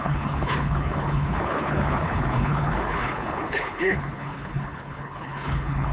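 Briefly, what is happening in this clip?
Steady engine drone and road noise heard from inside a car driving along a highway, with a few brief higher-pitched sounds over it.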